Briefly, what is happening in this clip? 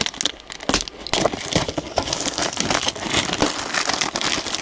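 Cardboard Topps Chrome Update mega box being handled and opened: rustling, scraping and small taps of cardboard.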